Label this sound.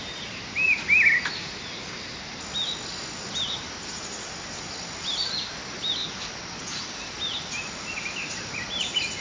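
bird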